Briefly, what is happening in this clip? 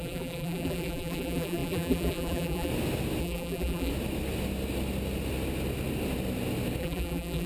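Single-engine light aircraft's piston engine and propeller droning steadily in flight, heard inside the cockpit with airflow hiss. The low hum shifts pitch slightly a few times.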